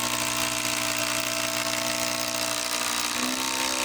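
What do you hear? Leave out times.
Makita 40V XGT cordless impact driver hammering continuously as it drives a long, roughly 12-inch screw into a wood round under heavy load.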